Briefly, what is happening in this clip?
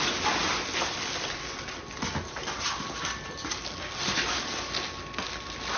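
A kitten scrabbling and pouncing in a fabric cat play tunnel on a hard floor.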